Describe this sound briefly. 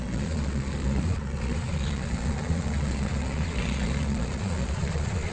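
Case IH 2388 Axial Flow combine harvester running under load while cutting barley: the steady sound of its six-cylinder turbocharged Cummins engine and threshing machinery.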